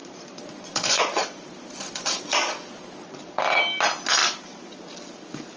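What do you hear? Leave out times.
Chef's knife cutting into a half onion on a cutting board: a few separate knocks of the blade against the board, scoring the onion.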